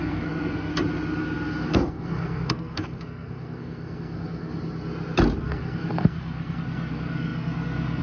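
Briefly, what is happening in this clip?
6.7-litre Cummins turbo-diesel in a Ram 5500 idling steadily.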